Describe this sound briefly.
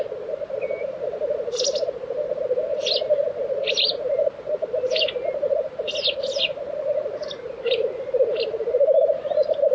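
Black grouse cocks lekking: an unbroken chorus of their rolling, bubbling coos, with many short high calls over it and a hiss now and then.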